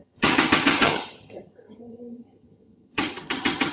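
Metal palette knife tapping rapidly against the paint palette on the work table while mixing oil and cold-wax paint: two quick runs of about six sharp taps each, one about half a second in and one near the end.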